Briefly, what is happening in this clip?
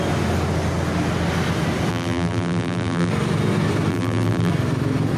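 Road traffic: a motor vehicle's engine running steadily close by.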